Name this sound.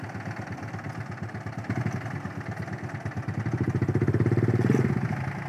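tractor engine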